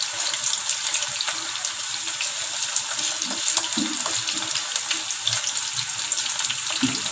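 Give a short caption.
Banana and potato pieces frying in oil in a small pan, a steady sizzle, while a spatula turns and scrapes them.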